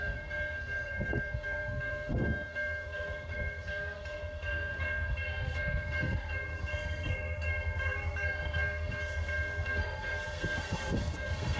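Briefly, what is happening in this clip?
Railroad grade-crossing warning bell ringing steadily, over a low rumble with occasional thumps.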